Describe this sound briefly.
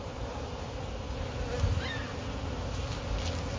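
Honey bees fanning and buzzing at the hive entrance, a steady hum. The fanning draws more air through the hive, which is damp and moldy.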